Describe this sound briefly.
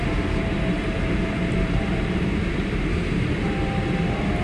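Steady rumbling background noise of a restaurant room, even in level throughout.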